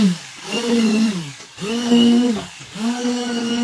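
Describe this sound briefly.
Concrete poker vibrator working fresh concrete in beam formwork.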